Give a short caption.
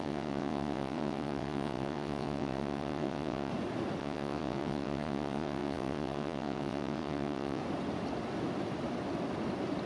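Shallow rocky river flowing over stones and small rapids: a steady rush of water.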